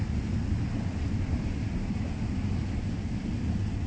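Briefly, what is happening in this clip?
Steady low roar of a rocky river rushing down a small waterfall into a pool.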